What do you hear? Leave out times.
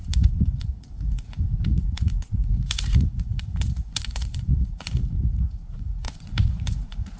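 Canoe being paddled on a lake.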